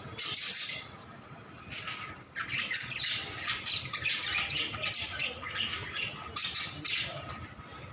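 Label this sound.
cockatiel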